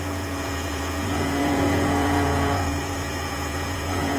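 Brushless DC spindle motor of a homemade mini CNC router running steadily while an eighth-inch end mill cuts delrin. The pitch holds steady while the level swells and eases every second or two.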